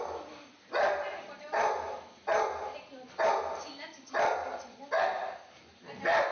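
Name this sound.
dog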